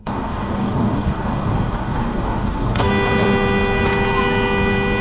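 Steady road noise of a car at freeway speed, heard from inside the car. About three seconds in, a car horn starts sharply and is held down without a break.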